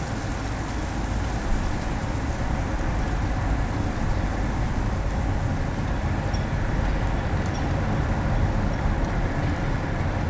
bad freienwalde/oder: uchtenhagenstraße - the city, the country & me: street ambience
stormy evening, mic in the window, street ambience, rustling leaves
the city, the country & me: january 2, 2015